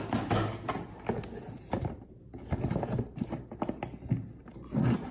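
Scissors cutting the packing tape on a cardboard shipping box: a run of sharp clicks and scratchy scrapes, pausing briefly about one and a half seconds in.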